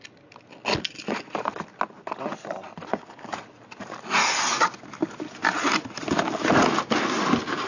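Shrink-wrapped trading card boxes being slid out of a cardboard shipping case and stacked: cardboard scraping, plastic wrap rustling and light knocks, with a louder scrape about four seconds in.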